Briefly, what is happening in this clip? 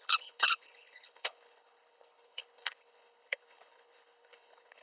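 Hobby knife cutting paper on a cutting mat.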